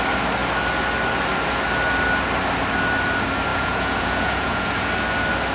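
Construction-site machinery running steadily: an even mechanical noise with a faint, constant high whine over it.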